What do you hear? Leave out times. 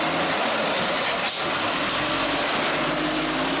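LNG-powered 1994 WhiteGMC WX-64 garbage truck's engine, its revs rising and falling over and over while the hydraulic side-loader arm works the carts. A few metallic knocks come through as it runs.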